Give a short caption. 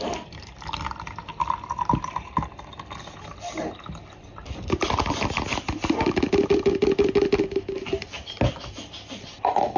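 Plastic baby bottles and breast-pump parts clicking and knocking against a tray as they are handled, with expressed breast milk poured from one bottle into another.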